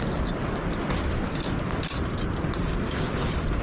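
Scattered light clinks and clicks of kitchenware being handled, over a low steady background noise.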